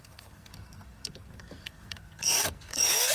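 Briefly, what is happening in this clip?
Cordless drill-driver driving a small screw into an aluminium curtain rail: a brief pull on the trigger.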